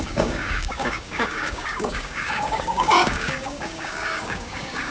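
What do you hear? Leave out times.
Farmyard chickens and ducks calling: a string of short clucks and quacks.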